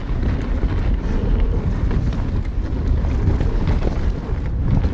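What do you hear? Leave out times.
Mountain bike descending a loose gravel and dirt trail at speed: a constant low rumble of wind on the action-camera microphone over the crunch of knobby tyres on stones, with irregular clicks and knocks from the bike rattling over bumps.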